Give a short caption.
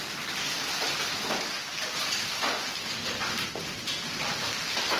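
Hail falling with heavy rain, pelting paving and walls: a dense, steady hiss scattered with sharp clicks and knocks of individual hailstones striking.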